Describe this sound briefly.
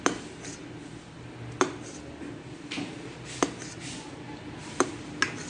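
A spoon knocking and scraping against a metal pot again and again while a whole chicken is basted with marinade.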